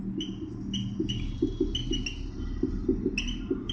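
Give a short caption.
Whiteboard marker squeaking against the board while words are written, a string of short, high squeaks one after another. A low steady hum runs underneath.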